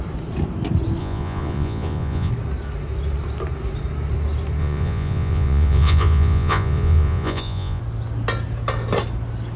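Brass samovar parts clinking as its top and chimney pipe are handled and fitted. A run of sharp metallic clinks starts about halfway through and comes in small clusters, over a low steady rumble.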